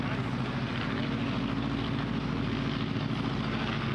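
Engine of a vintage open-wheel race car running steadily as the car drives slowly around the track, an even, loud drone with no revving.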